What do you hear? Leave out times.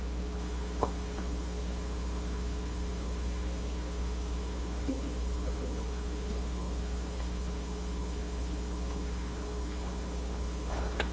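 Steady electrical mains hum, with a few faint scattered taps and knocks.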